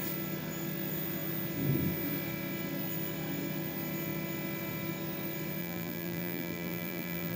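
Steady electrical hum with several faint, even high tones layered over it, and a soft brief low sound about one and a half seconds in.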